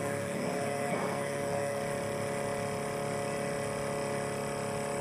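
Vertical milling machine cutting across the top of a metal block on its final surfacing pass: the spindle and cutter give a steady whine of several constant tones over an even machining noise.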